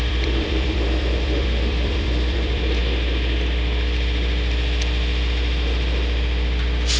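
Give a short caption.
Electric locomotive humming steadily at a fixed pitch.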